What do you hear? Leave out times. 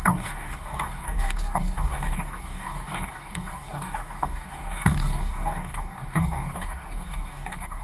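Outrigger canoe under paddle: water rushing and splashing along the hull as the crew strokes, with sharp splashes or knocks at irregular intervals.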